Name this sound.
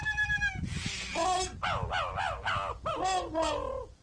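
bird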